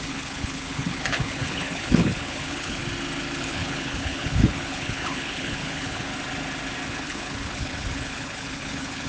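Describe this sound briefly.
Steady low engine hum, like a vehicle idling, with a few low thumps of wind on the microphone and a couple of sharp clicks.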